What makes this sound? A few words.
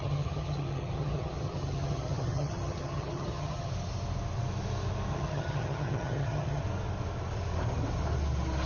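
excavator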